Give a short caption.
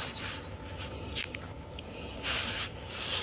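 Kittens playing with a toy on a rug.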